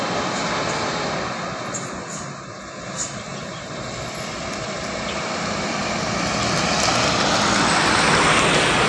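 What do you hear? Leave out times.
Road traffic noise of buses and trucks driving past, with engine and tyre sound.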